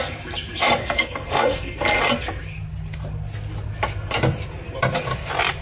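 Steel pry bar levering on the ring gear teeth through the bellhousing inspection opening, in short metallic clicks and scrapes, to turn over a seized AMC 304 V8 by hand. The strokes come in a cluster over the first half, ease off for a moment, and pick up again with a few clicks near the end.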